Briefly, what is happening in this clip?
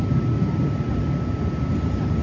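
Cabin noise of a TRA Tze-Chiang push-pull express passenger car running on the line.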